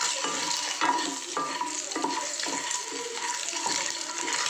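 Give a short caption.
Slit hard-boiled eggs frying in spiced oil in a non-stick kadai: the oil sizzles steadily while a wooden spatula stirs and turns the eggs, with scrapes and light knocks against the pan.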